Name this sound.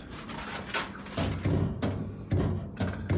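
microwave oven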